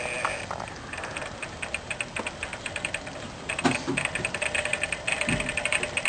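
Fishing reel's ratchet clicking rapidly and evenly, starting a little past halfway through.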